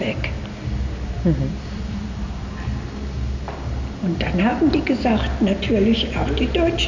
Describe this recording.
Maria Fisch grants me a special guided tour through the Swakopmund Museum... Maria Fisch spent 20 years in the Kavango area, first as a doctor then as ethnographer. She published many books on the history, culture and languages of the area.